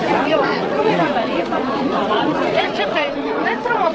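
Many people talking over one another: steady market chatter of vendors and shoppers.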